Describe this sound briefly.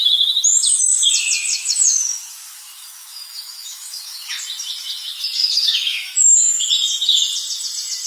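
Songbirds singing.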